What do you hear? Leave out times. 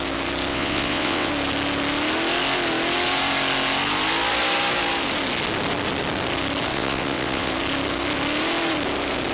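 Sprint car's V8 engine at racing load, heard from on board.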